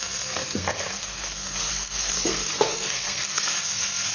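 Minced chicken breast sizzling in hot oil with onion and garlic in a steel wok, stirred with a metal spatula: a steady frying hiss.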